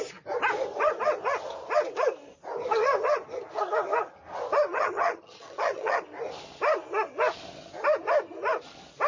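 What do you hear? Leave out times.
Shepherd-type guard dogs barking repeatedly in fast, continuous volleys.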